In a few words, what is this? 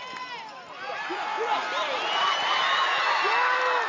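crowd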